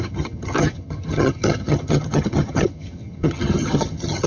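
Scissors blade drawn along the seam of a cardboard shipping box, slitting the packing tape: a run of irregular scrapes and knocks on the cardboard, the loudest just under a second in.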